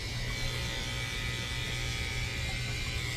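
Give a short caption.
Corded electric dog-grooming clippers running with a steady buzzing hum as they clip the coat on a small dog's hind leg and foot.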